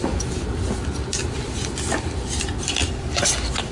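Trading cards being set down and slid on a tabletop: a few faint, scattered clicks and taps, the clearest about three seconds in.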